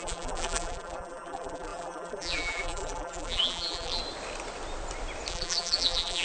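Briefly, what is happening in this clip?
Small songbirds singing.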